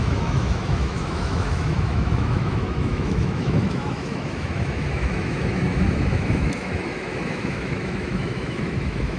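City street ambience: steady road-traffic noise with a low rumble.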